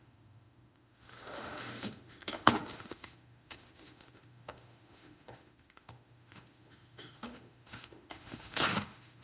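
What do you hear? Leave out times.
Kitchen handling of a sous-vide steak on a wooden cutting board: plastic vacuum-seal bag crinkling, a few knocks on the board.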